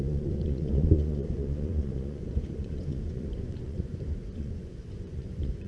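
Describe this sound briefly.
Thunder from a lightning strike about 1.4 km away: a sudden clap.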